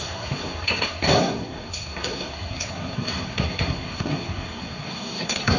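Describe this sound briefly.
Metal spoons and ceramic plates clinking and knocking as food is served at the table: scattered sharp clinks, several close together in the later part.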